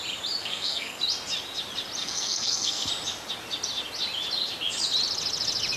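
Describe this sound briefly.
Songbirds singing.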